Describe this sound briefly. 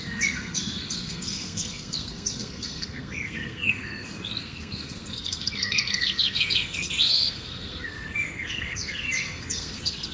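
Several birds chirping and singing, with quick rising and falling chirps and rapid trills, over a faint steady background noise.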